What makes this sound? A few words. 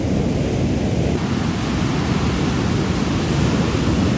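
rain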